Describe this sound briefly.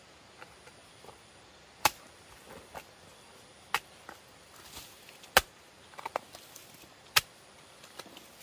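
Hand hoe chopping into loose garden soil, breaking up the ground for a bed.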